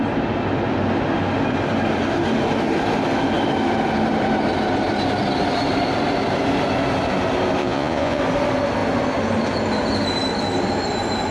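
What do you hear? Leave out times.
CAF-Bombardier NM-02 rubber-tyred metro train pulling into the station: its running noise grows louder as the cars pass, and its traction motors whine down in pitch as it slows.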